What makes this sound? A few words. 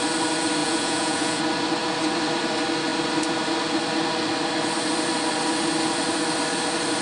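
airbrush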